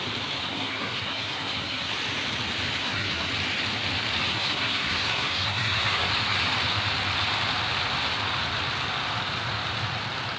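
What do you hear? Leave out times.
H0-scale model ICE train running along the layout track.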